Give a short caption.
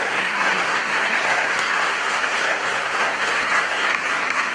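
Audience applauding steadily.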